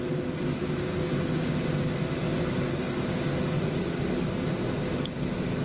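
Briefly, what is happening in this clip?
Boeing 737-800's CFM56 jet engines running at taxi power, heard inside the cabin over the wing as a steady rumble.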